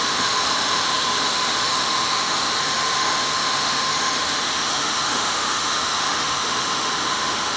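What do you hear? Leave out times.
Band sawmill blade cutting lengthwise through a teak beam: a loud, steady whine over hiss.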